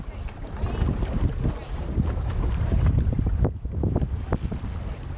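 Wind buffeting the microphone on open water: a steady low rumble that swells in gusts, with choppy water splashing against a boat's hull and a couple of short knocks about three and a half and four and a half seconds in.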